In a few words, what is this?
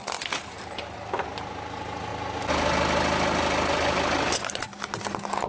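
car crushing toys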